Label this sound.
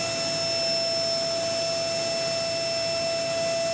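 machine spindle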